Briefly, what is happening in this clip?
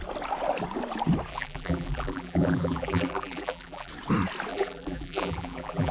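Water splashing and lapping around a plastic fishing kayak, with irregular knocks on the hull, as a hooked pirarucu pulls on the line.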